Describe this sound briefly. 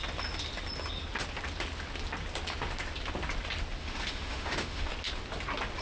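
Outdoor ambience of birds calling.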